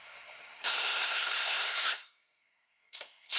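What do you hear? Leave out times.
Light metal clicks and taps of nuts and parts being handled on a steel flywheel.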